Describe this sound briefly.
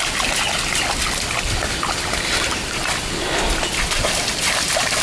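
Two Belgian Shepherd dogs wading through shallow lake water, making quick, irregular splashes as their paws strike the surface and one dabs its muzzle at the water.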